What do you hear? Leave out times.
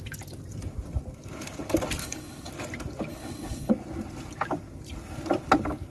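A fishing net being hauled and handled in a wooden outrigger boat: water trickles off the wet net, with irregular knocks and clicks against the hull.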